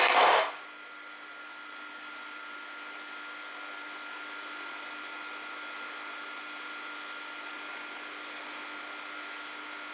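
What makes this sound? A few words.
knife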